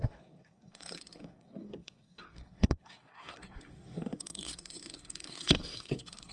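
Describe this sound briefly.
Tackle handling aboard a fishing kayak.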